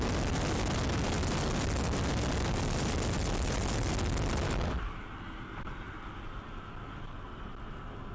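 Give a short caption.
Wind buffeting the microphone of a camera in a moving car, loud enough to overload.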